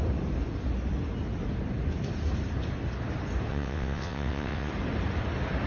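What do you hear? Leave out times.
Low, steady rumble in the moments after a massive explosion, picked up by a phone's microphone.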